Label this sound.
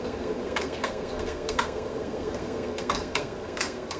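ceiling fan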